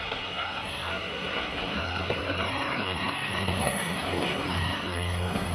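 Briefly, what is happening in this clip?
AN-8900 diesel railcar approaching and passing.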